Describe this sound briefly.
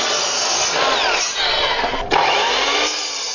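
Craftsman electric compound miter saw running and its blade cutting through wooden boards. The sound comes in two long stretches.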